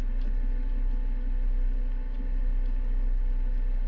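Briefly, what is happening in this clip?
A sailboat's inboard engine running at a steady speed while motoring under bare poles: a constant hum over a deep low rumble.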